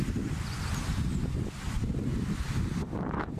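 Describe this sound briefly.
Vehicle driving along a rough unpaved road.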